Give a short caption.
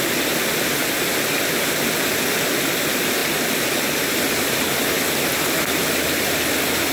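Steady rush of a river's running water.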